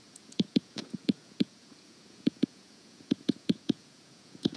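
A stylus tapping and clicking on a tablet screen while handwriting: about fifteen sharp, irregular clicks in clusters, with a short pause around the middle.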